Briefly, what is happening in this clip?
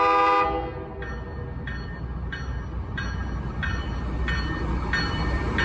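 A train horn ends its blast.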